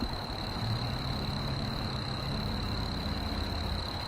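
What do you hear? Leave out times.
Outdoor night ambience.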